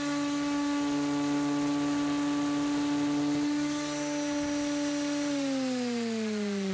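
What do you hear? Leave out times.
A 3-horsepower variable-speed router spinning a helicopter tail rotor with 102 mm blades at about 8600 RPM. It gives a loud whine that rises quickly as it spins up, holds steady.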